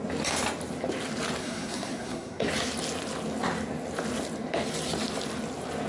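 A spoon stirring boiled rice and butter in a pot, with a few sharp knocks and scrapes against the pot over a faint steady hiss.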